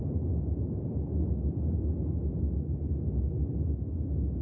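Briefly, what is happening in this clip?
Steady rumble of an electric train in the tunnel of an underground station. The sharper part of the sound slowly fades away.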